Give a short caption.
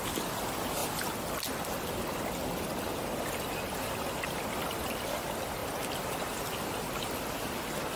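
Shallow river water running and trickling steadily over stones.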